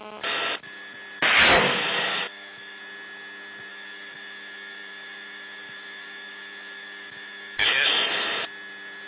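Steady electrical hum on the helicopter's gun-camera audio track. It is broken by a brief burst of noise just under half a second in, a much louder burst of noise about one and a half seconds in, and another burst about seven and a half seconds in.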